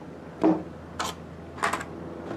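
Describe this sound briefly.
Coils of wire, a plastic tub and a wire-stripping tool being set down one after another on a workbench: a string of about eight sharp knocks and clunks.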